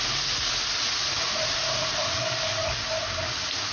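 Butter-and-flour roux sizzling with a steady hiss in a hot pan while it is whisked, as stock is being added to it.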